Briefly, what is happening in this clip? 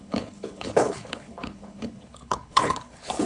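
Chalk crunching close to the microphone.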